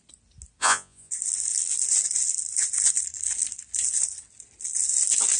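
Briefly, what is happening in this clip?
Clear plastic bag crinkling and rustling in irregular spells as a hand works it open one-handed.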